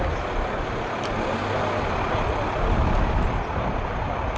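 Steady, fluctuating rumbling noise of an airfield flight line, heaviest at the low end, with no distinct events.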